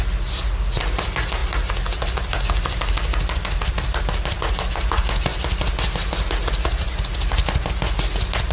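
Makeup sponge patting against the cheek in a fast run of soft, sharp taps, several a second, blending freshly applied concealer into the skin. The tapping starts about half a second in and runs on until near the end.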